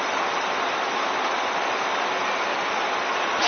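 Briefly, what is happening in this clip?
Steady rushing background noise inside a Vande Bharat Metro coach.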